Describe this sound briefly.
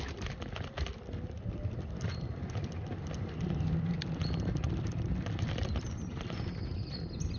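Wind and road rumble from riding an e-bike, with scattered ticks and knocks.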